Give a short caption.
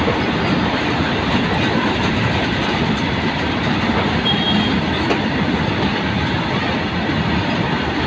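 Freight train of tank wagons rolling past close by: a steady rumble and clatter of wagon wheels on the rails.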